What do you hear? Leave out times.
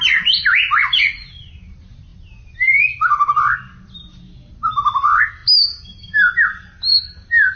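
White-rumped shama (murai batu) singing: a string of short, varied trilled phrases, one after another with brief pauses, over a low steady rumble.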